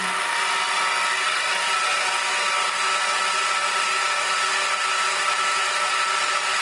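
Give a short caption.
Small metal lathe driven by a 12-volt DC motor off a battery, running unloaded with its gear train and carriage feed engaged: a steady mechanical noise with several constant tones.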